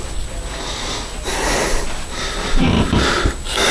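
A person breathing and sniffing close to the microphone: a noisy stretch about one and a half seconds in and another near the three-second mark.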